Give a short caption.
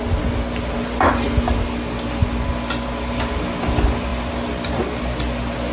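A few sharp, scattered clicks or taps over a steady low hum.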